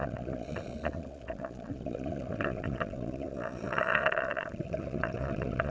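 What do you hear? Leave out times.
Scuba diver breathing through a regulator, heard underwater: a steady muffled rumble of water.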